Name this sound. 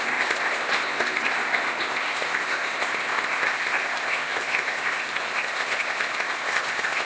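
applause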